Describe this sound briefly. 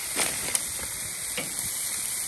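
Chopped skirt steak sizzling over a charcoal grill, a steady hiss with scattered crackles and pops that gradually fades.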